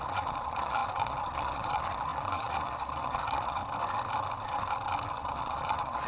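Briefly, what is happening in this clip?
Mountain bike rolling over a stony dirt track: a steady rumble and crunch from the tyres, with many small rattling clicks from the bike.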